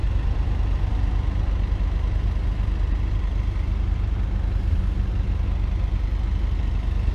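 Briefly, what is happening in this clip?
A large vehicle's engine idling steadily close by, a constant low rumble.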